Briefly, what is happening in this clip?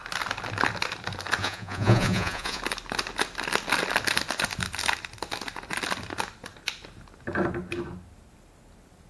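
Clear plastic wrapping being torn open and pulled off a plastic kit case by hand.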